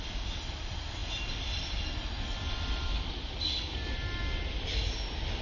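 A goods train of covered wagons rolling past: steady rumble of wheels on rail, with brief faint metallic wheel squeals about three and a half seconds in.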